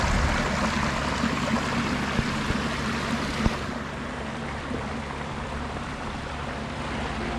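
Water splashing and rushing over the boulders of a newly built pondless waterfall and stream. It is a steady noise that gets softer and less hissy about three and a half seconds in.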